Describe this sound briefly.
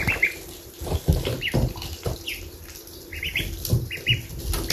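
Week-old ducklings peeping in short high notes while they eat and drink, with bills tapping and dabbling in the feed and water dishes.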